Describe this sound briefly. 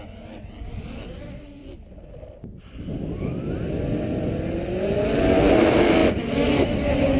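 Tali H500 hexacopter's six electric motors and propellers whining.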